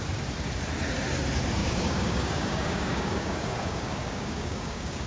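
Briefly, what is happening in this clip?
Heavy rain falling steadily.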